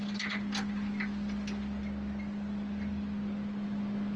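A few light metallic clicks from a padlock and tie-down chain being handled at the latch, most of them in the first second, over a steady low hum.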